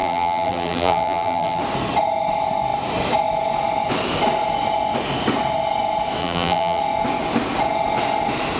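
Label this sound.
train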